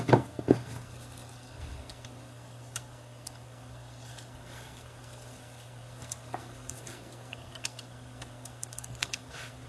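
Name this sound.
hand tools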